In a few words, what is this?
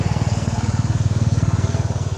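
vehicle engine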